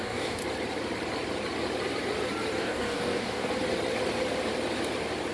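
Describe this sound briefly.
Dually pickup truck's engine idling steadily, heard from the cab with the driver's window down.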